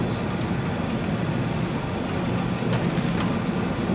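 Room noise of a crowded seminar room with no one speaking: a steady low hum with scattered faint clicks and rustles.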